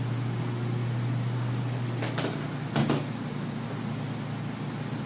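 A steady low hum with three or so sharp clicks around the middle, from handling the cardboard box and cutting tool.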